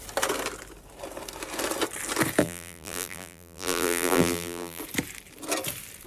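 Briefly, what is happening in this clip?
Loud laughter in two long bouts of rapid, pulsing ha-ha sounds.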